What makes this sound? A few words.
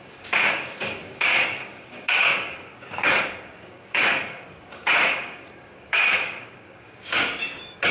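hammer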